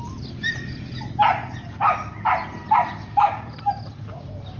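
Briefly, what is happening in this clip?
Chickens calling: many short clucks and calls.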